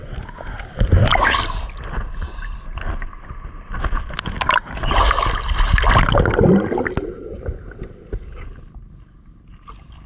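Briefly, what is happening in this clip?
Water sloshing and gurgling around a small boat, with irregular splashes and knocks.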